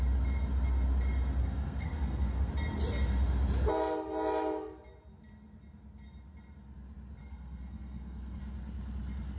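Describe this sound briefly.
Diesel freight train locomotives rumbling.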